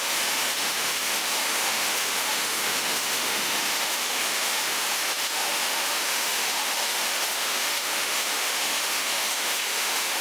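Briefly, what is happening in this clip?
Heavy rain falling steadily.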